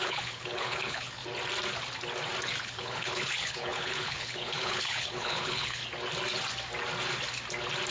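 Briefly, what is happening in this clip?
Colormaq 15 kg top-load washing machine agitating a load of jeans: water and heavy denim slosh in a regular rhythm as the agitator swings back and forth, over a steady motor hum.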